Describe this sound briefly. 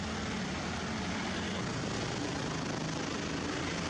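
Sakai ER501F cold milling machine running steadily under load, its heavy diesel engine and cutting drum making a loud, dense mechanical noise as it removes a worn asphalt surface. The engine note shifts slightly in pitch now and then.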